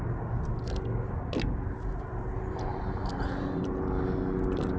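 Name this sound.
handling noise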